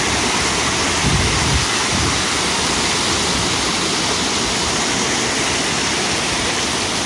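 Whitewater rushing steadily over boulders in a shallow rapid on a river running very low.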